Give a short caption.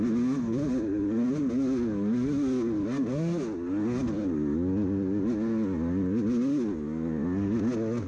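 Enduro dirt bike engine being ridden hard over rough trail, its revs rising and falling constantly as the throttle is worked.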